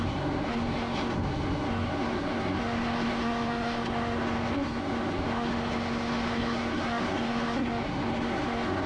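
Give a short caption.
Chicago Central & Pacific diesel freight locomotives running past with their train, a steady engine drone mixed with wheel and rail noise.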